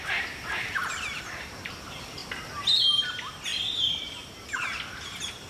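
Several wild birds calling over one another: quick repeated chirps, with a louder whistled call about three seconds in and another a second later.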